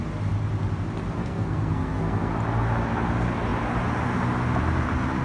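Jet noise from a Boeing 737-800's CFM56-7B turbofans climbing out overhead: a steady rumble with a hiss that swells slightly about halfway through.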